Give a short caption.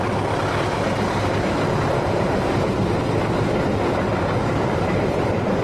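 A passenger train passing at speed.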